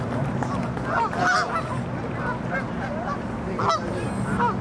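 Geese honking, many short calls overlapping one another, over a steady low hum.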